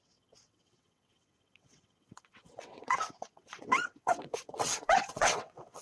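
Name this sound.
puppy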